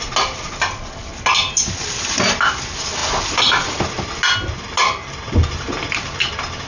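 Hot frying oil sizzling around a single test pickle, with sharp irregular pops and crackles over a steady hiss: the oil has reached frying temperature.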